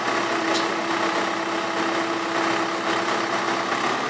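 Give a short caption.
Tractor diesel engine idling steadily, a continuous hum with a fixed pitch.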